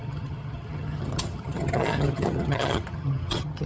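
Metal clicks and clinks of hand tools on the transfer case fill bolt as it is backed out: single sharp clicks about one and a half seconds in and near the end, with a run of quick rattling clicks around the middle.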